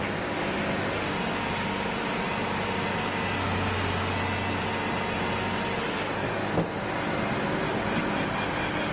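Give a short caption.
Tractor-driven circular sawmill running: the large circular blade spinning and cutting through a log as the carriage feeds it, over the steady drone of the tractor engine turning the flat-belt pulley.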